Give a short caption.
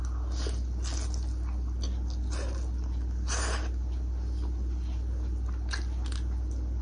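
Close-up eating sounds of children eating chow mein noodles and momo: chewing, biting and mouth smacks with scattered short clicks and taps, over a steady low hum.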